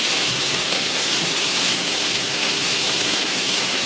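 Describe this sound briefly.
Heavy rain beating on a moving car's windshield and body, heard from inside the cabin as a steady hiss that builds slightly over time.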